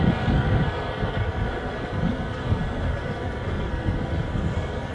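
Saab 340's twin turboprop engines droning steadily on approach: an even hum of several steady pitches over a low, uneven rumble.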